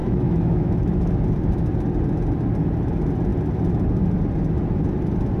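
Steady low rumble of a car driving, heard from inside the cabin.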